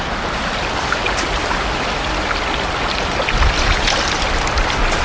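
River water flowing over and around rocks, a steady rushing hiss, with low wind rumble on the microphone from about three seconds in.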